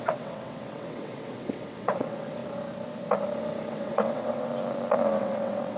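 About six sharp ticks at uneven gaps, over a faint, low held tone.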